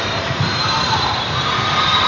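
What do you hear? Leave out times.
Volleyball tournament hall ambience: many voices talking at once, volleyballs bouncing and being struck on the courts, and several short high squeaks, echoing in a large hall.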